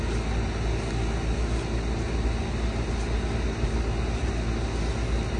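Steady low rumbling noise with a hiss above it and no distinct events.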